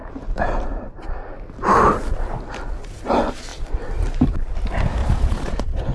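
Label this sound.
motorcycle engine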